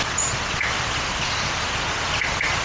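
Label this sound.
footsteps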